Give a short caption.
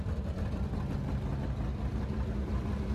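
Carbureted V8 of a 1970s drag car running at idle.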